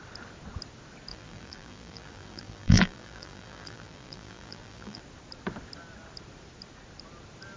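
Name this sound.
kayak paddle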